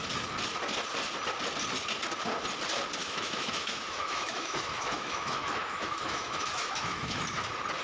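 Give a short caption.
Factory machine noise: a pedestal spot welder clamping and firing on a stainless-steel gas-stove body, among irregular sharp clicks and snaps over a steady high whine.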